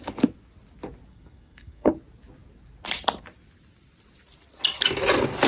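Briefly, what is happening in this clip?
A lovebird rustling in shredded paper and chewed cardboard on the cage floor: a few short crackles.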